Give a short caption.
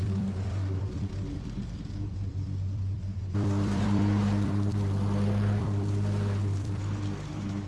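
Lawn mower engine running steadily while mowing.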